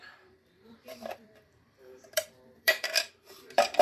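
A kitchen utensil scraping and clinking against a ceramic plate and cake pan as cake crumbs are pushed off. There are a few sharp clinks in the second half.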